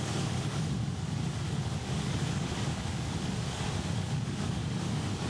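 Bass boat running at speed: a steady low engine drone under the rush of water along the hull and wind buffeting the microphone.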